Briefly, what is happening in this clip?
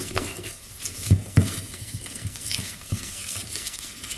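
Metal tools and valve parts clinking and clicking as valve springs and keepers are taken off the cylinder head of a Polaris Sportsman 500 engine. A few sharper knocks stand out.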